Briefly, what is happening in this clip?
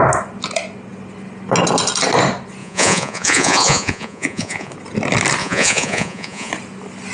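Cups, saucers and spoons clinking and clattering in irregular bursts behind a coffee-shop counter, over a steady low hum.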